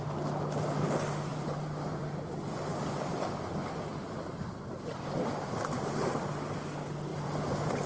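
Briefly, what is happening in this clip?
Wind gusting over the microphone with small waves breaking along the shore, swelling and falling.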